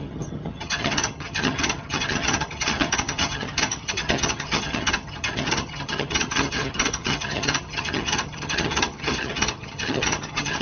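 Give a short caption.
A commuter rail coach rumbles low as it comes to a stop.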